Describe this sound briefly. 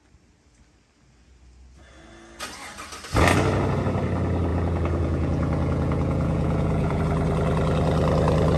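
Chevrolet Silverado cold start through a straight-piped cat-back exhaust. Two light clicks come first.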